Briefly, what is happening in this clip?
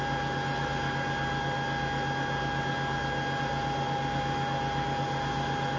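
Old JKM flow bench's belt-driven blower spinning up after being switched on.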